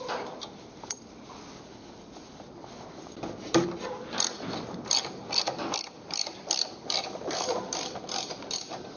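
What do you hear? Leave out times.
Ratchet wrench clicking as spark plugs are turned out of an air-cooled aircraft engine's cylinder heads.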